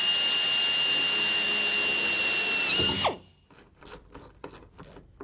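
Electric hand drill running steadily with a high whine as it bores through a metal mounting plate. The pitch dips briefly and the motor winds down and stops about two and a half seconds in, and a few faint clicks follow.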